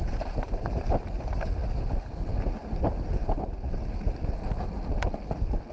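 Mountain bike descending fast over a leaf-covered trail: wind buffets the microphone in a heavy rumble, with tyres rolling over dry leaves and dirt and the bike rattling, plus scattered sharp knocks over bumps.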